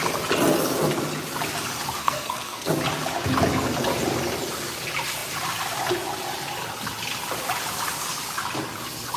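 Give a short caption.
Running water splashing over a dog's wet coat and into a bathing tub, getting louder and softer as the stream moves.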